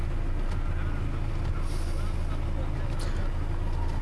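Steady low rumble of a car's engine and running noise heard from inside the cabin.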